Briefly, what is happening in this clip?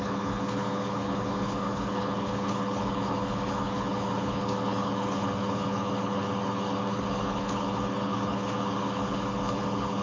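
A steady machine hum made of several constant tones, unchanging throughout.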